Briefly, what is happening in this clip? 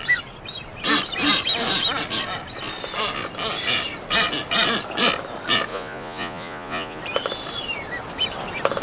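Blue-footed boobies calling during a courtship display: a run of short, repeated calls.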